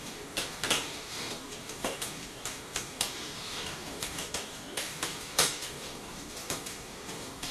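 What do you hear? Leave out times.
Three juggling balls slapping softly into the hands as they are caught, irregular light taps over a steady hiss of room noise.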